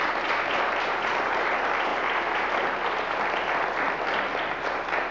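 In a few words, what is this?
applause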